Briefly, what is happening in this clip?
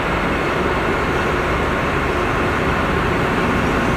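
Diesel-electric locomotive running steadily at idle close by, an even engine drone with a faint steady whine over it.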